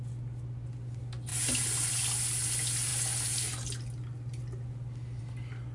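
Bathroom sink tap running for about two seconds, rinsing a safety razor mid-shave; it starts and stops abruptly. A steady low hum runs underneath.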